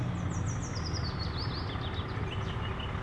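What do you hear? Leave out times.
Scania truck's diesel engine running with a steady low rumble as the tractor unit rolls slowly past, with high bird chirps over it.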